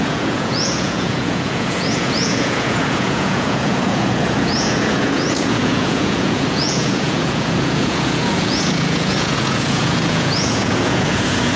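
Outdoor forest ambience: a steady low background noise with a small bird repeating a short, high, upward-sweeping chirp every second or two.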